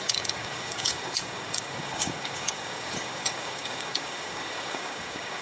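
Metal climbing hardware clinking: carabiners and an abseil belay device knocking and clicking as the rope is rigged, a handful of sharp scattered clicks, the loudest about a second in, over a faint steady hiss.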